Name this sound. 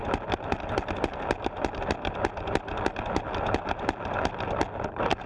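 paintball marker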